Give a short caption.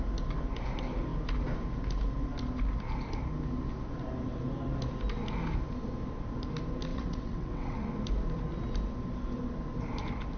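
Irregular, scattered clicks of a computer keyboard and mouse during desktop work, over a faint steady hum.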